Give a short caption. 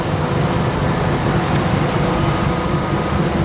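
Steady low rumble of a ferry under way, its engines and machinery heard from the open deck, with a faint steady hum over it.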